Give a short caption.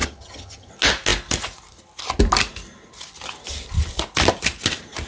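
Tarot cards being shuffled and dealt onto a table by hand.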